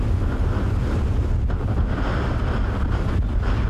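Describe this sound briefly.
Strong wind buffeting the microphone in a steady low rumble. A Mitsubishi Lancer Evolution rally car driving on a gravel stage is partly buried under it.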